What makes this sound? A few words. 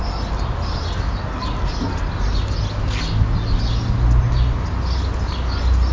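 birds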